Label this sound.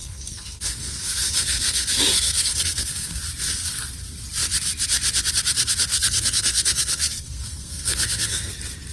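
fibre rubbing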